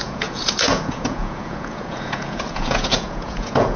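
Kitchen scissors snipping through a raw chicken's wings: a few sharp clicks of the blades, the loudest about a second in and another near the end, with fainter ticks between.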